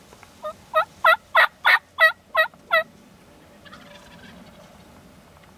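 Turkey yelping: a run of eight evenly spaced yelps, about three a second, the first faint and the rest loud.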